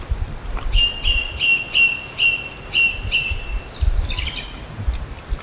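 A songbird singing a run of about nine quick repeated high notes, about three a second, followed near the middle by a short chirpy phrase. Low rumbles come and go underneath.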